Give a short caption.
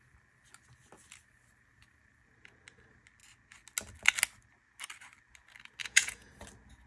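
Irregular clicks and clinks of small metal parts and the frame of a Springfield Armory 1911 DS Prodigy pistol being handled and fitted during a trigger installation.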